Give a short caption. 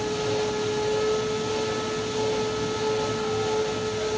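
Corrugated cardboard production line machinery running, the paper web feeding through the splicer: a steady industrial drone with a constant whining tone over it.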